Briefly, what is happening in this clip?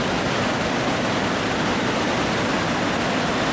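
Steady rush of river water pouring over a low weir and churning through the white-water rapids below it.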